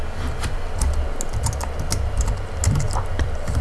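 Typing on a computer keyboard: irregular key clicks in short runs of a few strokes.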